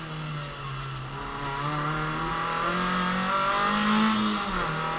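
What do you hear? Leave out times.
Citroen Saxo VTS's 1.6-litre 16-valve four-cylinder engine under hard track driving, heard from inside the cabin. The engine note climbs and falls continuously as it pulls through the revs and drops back.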